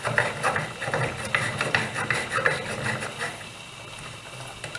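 Dewpoint sensor being screwed by hand into its metal housing: fingers gripping and turning the metal sensor body, with a run of small clicks and rubbing scrapes that dies away after about three and a half seconds.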